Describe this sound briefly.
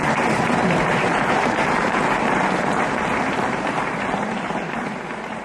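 Audience applauding.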